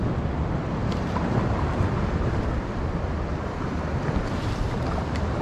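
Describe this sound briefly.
Sea waves washing and wind rushing over the microphone: a steady, even noise.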